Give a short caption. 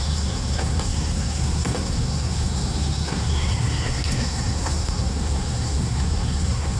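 Crickets trilling steadily and high, with scattered single drips of rainwater falling from the trees.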